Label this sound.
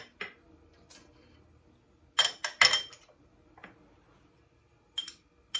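mixing bowl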